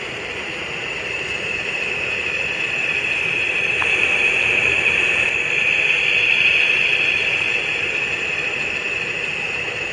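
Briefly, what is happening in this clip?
N scale model train with a Tomix track-cleaning car running past, the cleaning car's decoder-controlled vacuum fan motor giving a steady hissing whir.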